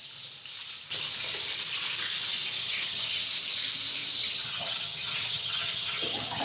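Rohu fish pieces frying in hot oil in a steel kadai: a steady, loud sizzle that starts suddenly about half a second in.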